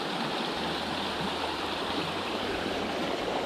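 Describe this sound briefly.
Shallow river water running steadily, a continuous even rush.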